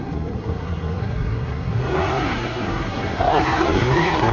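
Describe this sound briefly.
Performance car exhausts one after another. An Alfa Romeo Giulia Quadrifoglio's twin-turbo V6 runs.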